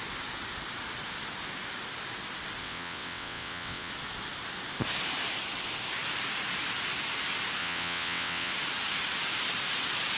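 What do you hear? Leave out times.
Waterfall's water rushing over rock in a steady hiss.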